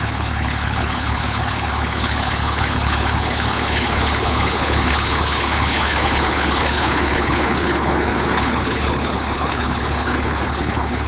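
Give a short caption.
Massey Ferguson 240 tractor's three-cylinder diesel engine running at a steady, even pace while pulling a field implement and log drag through loose soil.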